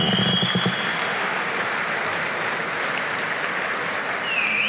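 An audience applauding steadily, with a thin high tone heard briefly at the start and again near the end.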